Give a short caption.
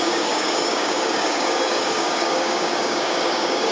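DB class 101 electric locomotive's cooling blowers running, a loud steady rush of fan noise.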